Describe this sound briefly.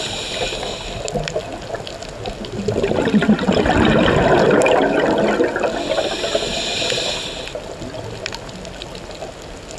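Scuba diver breathing through a regulator underwater.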